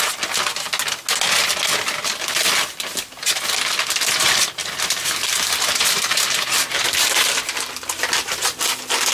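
Clear plastic zip-top bag crinkling and rustling as it is handled and the proofed bread-dough balls are taken out of it, with many small irregular crackles throughout.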